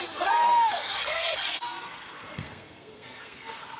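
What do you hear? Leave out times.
Indoor volleyball play in a reverberant gym: several short squeaks of sneakers on the court floor and sharp knocks of the ball being hit, with voices in the hall.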